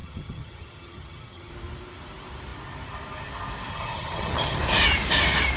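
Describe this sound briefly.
Class 390 Pendolino electric express train approaching and running through the station at speed.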